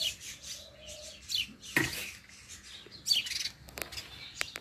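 Many small birds chirping and twittering in short, scattered calls, with a few sharp clicks a little before the end.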